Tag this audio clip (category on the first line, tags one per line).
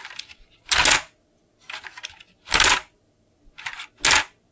Sound effects > Objects / House appliances
plastic
thud
drop
impact
keyboard